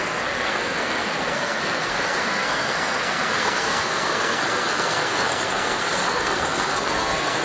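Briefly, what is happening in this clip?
Rushing flash-flood water in a desert wadi.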